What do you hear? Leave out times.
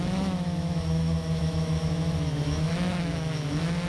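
Blade 350QX quadcopter's four brushless motors and propellers whirring steadily, heard very close from the camera mounted on the drone. The pitch briefly rises and falls a few times as the motors change speed.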